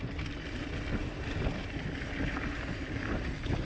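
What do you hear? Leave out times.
Mountain bike descending a rocky dirt trail: tyres crunching over gravel and stones, with frequent knocks and rattles from the bike over bumps and a steady rumble of wind noise.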